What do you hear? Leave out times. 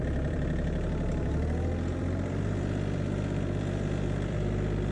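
John Deere compact tractor engine running as the tractor drives with a round hay bale on its front loader.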